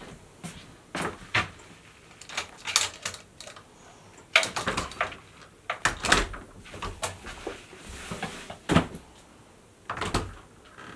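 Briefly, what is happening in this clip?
A run of irregular clicks and knocks from footsteps down a hallway and a front door's latch and handle being worked as the door is opened.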